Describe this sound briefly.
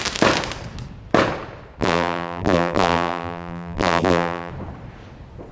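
Cudak Battery, a 25-shot consumer firework cake, firing its shots one after another.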